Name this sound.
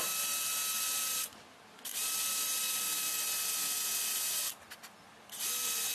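cordless drill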